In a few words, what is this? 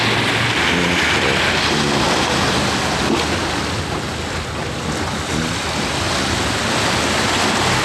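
sea waves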